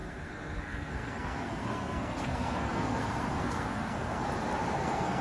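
Outdoor traffic noise with wind rumbling on the microphone: a steady low rumble, and a vehicle hiss that swells louder from about halfway through.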